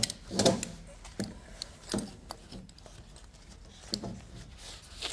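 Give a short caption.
A nylon lifting strap and its metal hook being fastened to an overhead beam.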